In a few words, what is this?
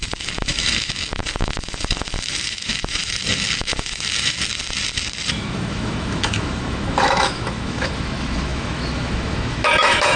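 chipping hammer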